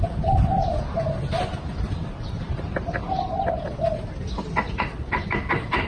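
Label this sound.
trowel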